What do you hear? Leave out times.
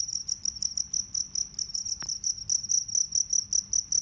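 Field crickets chirping: a high-pitched, steady series of sharp chirps made by stridulation, the wings rubbed together.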